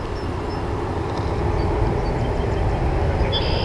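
Outdoor ambience: a low, steady rumble of wind on the microphone, with a few faint high chirps from birds and a short held whistling note near the end.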